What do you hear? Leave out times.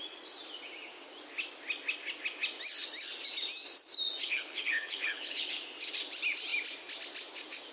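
Small birds chirping and trilling, with rapid runs of repeated high notes.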